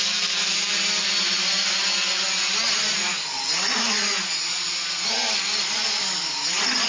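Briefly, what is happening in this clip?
Quadcopter's four electric motors and propellers buzzing in a low hover.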